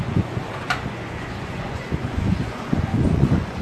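Uneven low rumble of wind buffeting the camera microphone, growing louder toward the end, with a single sharp click about a second in.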